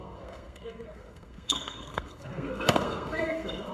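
Badminton rackets striking a shuttlecock in a rally: sharp hits in the second half, the loudest about two seconds in, several with a brief high ring from the strings.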